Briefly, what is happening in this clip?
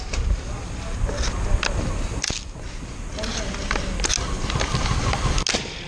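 Airsoft gunfire: irregular single sharp snaps, four loud ones and several fainter ones between.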